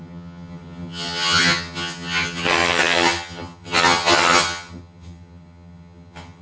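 A hand tool scraping and rubbing against the overhead ceiling beam in several rough bursts, the two loudest about two and a half and four seconds in, then stopping.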